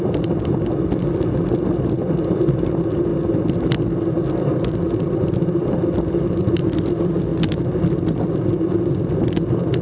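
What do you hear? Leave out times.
Road racing bicycles rolling at speed, heard from a camera on one of the bikes.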